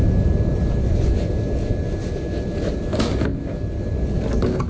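A steady low rumble with a thin steady whine above it, broken by a few light clicks.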